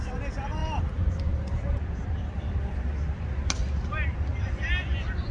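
Cricket players' voices calling out on the field, short shouts near the start and again late on, over a steady low rumble, with one sharp click about two-thirds of the way through.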